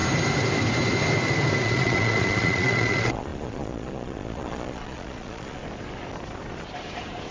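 Helicopter cabin noise: a steady high turbine whine over a low rumble, which cuts off abruptly a little under three and a half seconds in. A much quieter, even rushing noise follows.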